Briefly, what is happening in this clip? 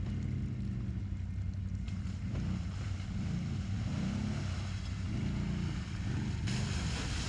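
ATV engine running under way, its pitch rising and falling as the throttle is worked, heard close from the rider's own quad.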